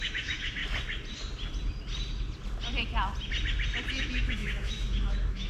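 Wild songbirds singing and chirping, with two runs of rapid trills and a short call that falls in pitch about three seconds in, over a steady low rumble.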